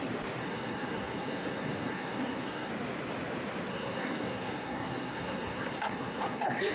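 Steady rushing of a fast-flowing, muddy river running high over rocks. Brief voices break in near the end.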